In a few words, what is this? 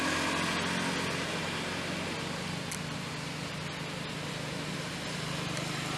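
vehicle engine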